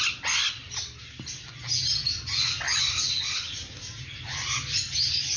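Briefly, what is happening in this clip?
Many caged parrots chattering, chirping and squawking without a break, in quick overlapping high calls.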